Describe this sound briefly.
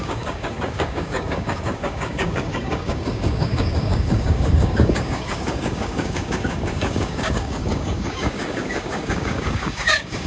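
150 Case steam traction engine working under heavy load, pulling a 44-bottom plow gang, its exhaust chuffing over the continuous rattle and rumble of the plows cutting through the soil.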